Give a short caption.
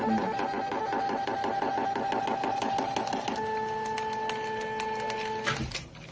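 Mini 80 mm thermal receipt printer printing an image line by line.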